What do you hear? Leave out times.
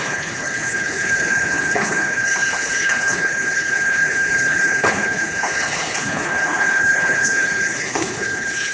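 Precision end trim saw running with a steady high whine.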